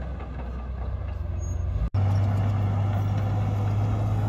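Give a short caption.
Heavy diesel engine of earth-moving machinery running steadily under load.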